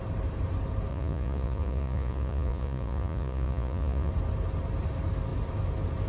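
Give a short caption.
Inside a Scania K320UB hybrid bus under way.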